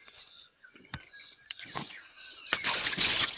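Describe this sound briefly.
Wet nylon cast net handled in shallow water: small clicks and rustles of mesh and line.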